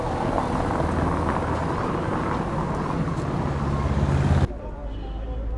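City street traffic noise with a motor vehicle's engine running close by, its low hum growing louder for the first four and a half seconds. It then cuts off abruptly to quieter outdoor background with people's voices.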